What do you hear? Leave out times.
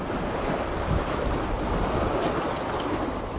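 Steady wash of sea waves, with wind blowing across the microphone.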